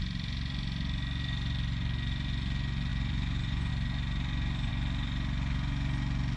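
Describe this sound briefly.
AGCO Allis garden tractor's engine running steadily while it pulls a tow-behind fertilizer spreader.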